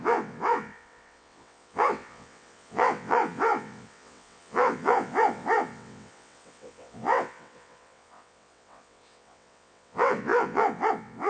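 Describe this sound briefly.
A German Shepherd barking again and again in short bouts of one to four barks with brief pauses between.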